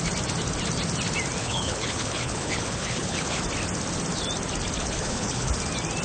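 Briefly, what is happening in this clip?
Outdoor nature ambience: a steady high-pitched insect drone over a soft hiss, with a few short bird chirps scattered through it.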